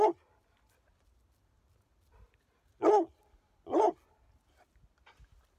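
A bird dog barking three times: one bark right at the start, then two more about three seconds later, a second apart.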